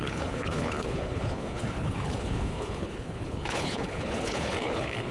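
Wind rushing over the microphone and the rolling noise of a mountain bike descending a dirt trail, with a few sharp knocks and rattles as the bike hits bumps, about half a second in, about three and a half seconds in and near the end.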